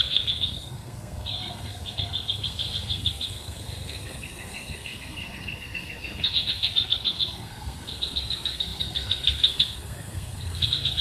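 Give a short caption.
A chorus of small calling animals.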